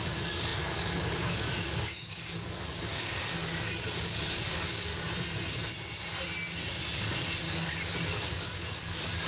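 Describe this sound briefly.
Loaded coal hopper cars of a freight train rolling steadily past, a continuous rumble of wheels on rail with some high wheel squeal.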